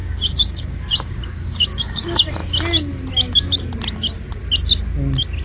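Baby chicks peeping: short, high cheeps in quick succession, several a second, from more than one chick.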